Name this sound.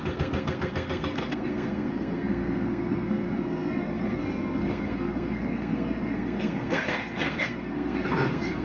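hydraulic breaker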